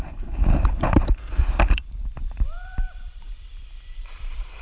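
Water sloshing and splashing around a camera held at the water's surface, loud and irregular for about two seconds, then quieter. A short high squeak comes about halfway through.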